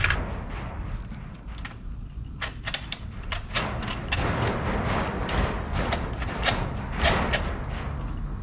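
Irregular sharp metal clicks and taps, a few a second, from hand tools working in the spark plug wells of a Honda N-BOX engine as new spark plugs are fitted.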